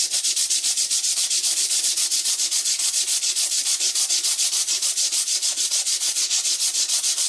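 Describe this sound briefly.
A copper disc rubbed by hand back and forth on a sheet of abrasive paper, roughening its face to give a key for super glue.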